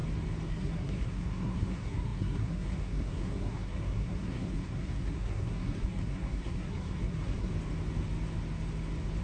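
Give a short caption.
Steady low drone of a ferry's engines and machinery heard on board while under way: a constant hum with rumble beneath and a faint even hiss above, unchanging throughout.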